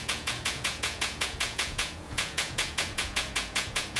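Standard Manufacturing G4S .22LR semi-automatic rifle, fed from a 50-round drum, firing in a fast, even string of about seven shots a second, with a brief pause about two seconds in.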